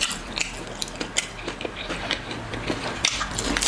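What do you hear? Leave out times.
Close-up wet eating sounds of a man eating fish in ogbono soup by hand: steady chewing, lip-smacking and sucking.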